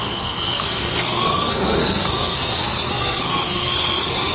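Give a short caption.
E-flite Blade CP electric radio-controlled helicopter in flight: a steady motor and gear whine with rotor whir, its pitch wavering up and down as it manoeuvres.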